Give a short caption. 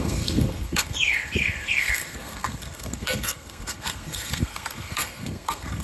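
A metal spoon and a hand mixing a thick, wet paste of pounded ginger, garlic and chili in a stainless steel pot: squelching with scattered clinks of the spoon against the pot.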